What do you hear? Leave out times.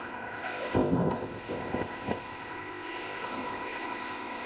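Cat 325D excavator's diesel engine and hydraulics running steadily while it digs.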